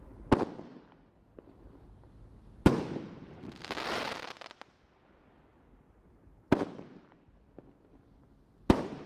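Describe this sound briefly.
World Class Fireworks 'Loud & Proud' aerial cake firing.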